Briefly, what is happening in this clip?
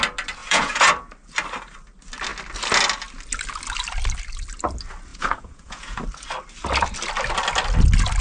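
Wet hands squeezing and turning chopped vegetable stalks in a stainless steel pot, with irregular splashes and drips of liquid.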